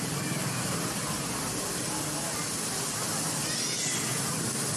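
Macaque giving a short, high-pitched squealing call about four seconds in, with fainter calls earlier, over a steady background hiss.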